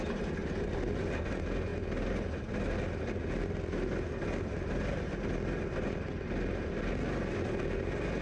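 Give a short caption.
Off-road go-kart engine running steadily under load while the kart drives over dirt, heard loud and close through the front-bumper camera with the frame's vibration on it.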